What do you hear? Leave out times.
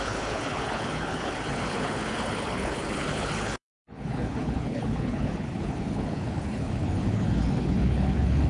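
Lamborghini Aventador SV's V12 engine running as the car pulls away through city traffic.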